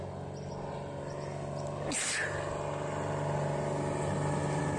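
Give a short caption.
Cessna 188 crop-spraying plane's piston engine and propeller droning on a low pass, growing louder as it approaches.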